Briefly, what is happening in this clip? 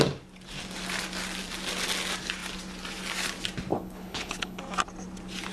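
Newspaper wrapping crinkling and rustling as gun parts are unwrapped by hand.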